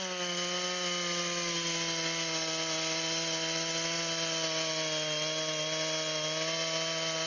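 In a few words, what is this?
chainsaw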